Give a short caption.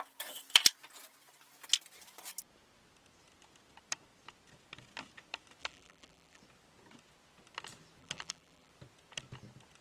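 Irregular light clicks, taps and knocks of wooden slats being handled and fitted, with a few louder knocks.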